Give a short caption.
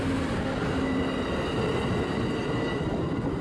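Amtrak Silver Star passenger cars rolling past at speed: a loud steady rush of steel wheels on the rails.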